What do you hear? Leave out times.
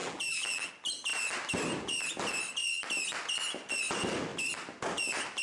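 Aerial fireworks going off in rapid succession.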